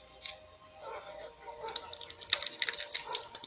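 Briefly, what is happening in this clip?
Clicks and taps on a Samsung laptop keyboard.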